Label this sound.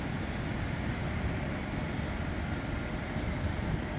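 jet engine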